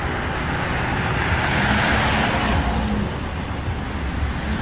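A car passing on the street: tyre and road noise swells to a peak about two seconds in and fades away by three seconds, over a steady low traffic rumble.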